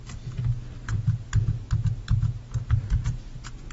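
Typing on a computer keyboard: a faint, irregular run of key clicks, a dozen or so keystrokes, with soft thuds beneath them, stopping near the end.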